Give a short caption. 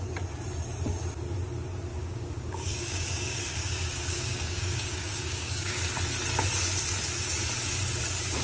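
Chopped onions and tomatoes frying in oil in a pan, a steady sizzle over a constant low hum.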